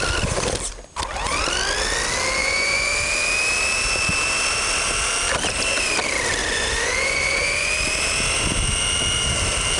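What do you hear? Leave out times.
Tamiya TT-01 radio-controlled car's electric motor and geared drivetrain whining.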